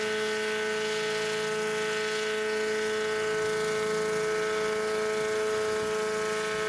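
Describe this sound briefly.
Helitrike microlight helicopter with contra-rotating rotors running at hover power: a loud, steady whine with several pitches.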